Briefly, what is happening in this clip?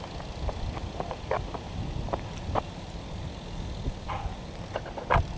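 BMX bike rolling on asphalt, with a few short clicks and squeaks from the bike as the rider hops and pedals, over a low rumble of wind on the microphone.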